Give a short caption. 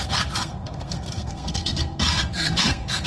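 Metal fork tossing cooked mussels in a ceramic bowl, scraping against the bowl in quick repeated strokes. Two bouts of strokes.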